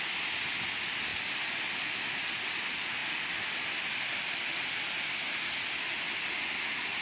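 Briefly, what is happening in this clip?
Shakeh waterfall.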